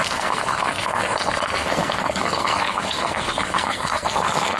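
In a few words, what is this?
simmering pot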